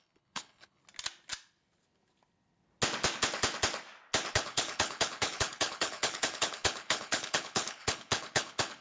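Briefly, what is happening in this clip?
AR-15 carbine fitted with a CMMG .22 LR conversion kit, fired semi-automatically as fast as the trigger can be pulled.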